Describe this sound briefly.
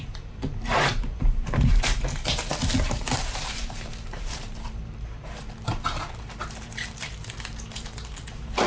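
Plastic wrapping crinkling and tearing as a sealed box of baseball cards is unwrapped and the pack inside is ripped open, with a few knocks from the box being handled.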